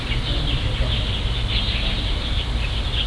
津沙聚落, Nangan Township - Old village
Small village, Birdsong
福建省 (Fujian), Mainland - Taiwan Border